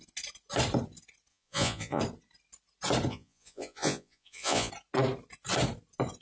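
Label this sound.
knife chopping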